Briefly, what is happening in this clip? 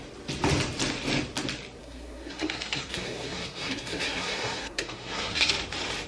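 Scissors cutting and scraping along the packing tape on a cardboard box, with tape and cardboard rustling and scratching.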